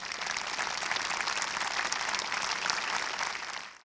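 Audience applauding: a dense patter of many hands clapping that swells up at the start, holds steady, then cuts off suddenly near the end.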